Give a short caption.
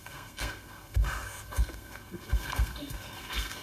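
Bottom cover of a Dell Inspiron 15 5000 laptop being fitted back on and pressed down by hand, making scattered light clicks and soft knocks at irregular intervals.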